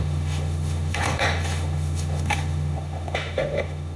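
A metal spoon clinking and scraping against the inside of a glass jar while scooping thick chili sauce and flakes, with a quick run of three sharp clinks about a second in and softer scrapes later. A steady low hum runs underneath.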